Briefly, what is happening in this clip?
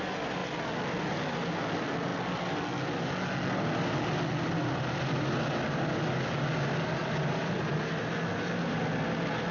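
A field of big-block modified dirt-track race cars running together around the track, their big-block V8 engines blending into a steady, dense engine noise.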